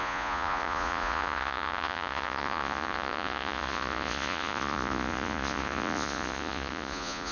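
A passing vehicle: a broad rushing sound over a low rumble that swells to its loudest about five seconds in and then fades. A few light clicks near the end.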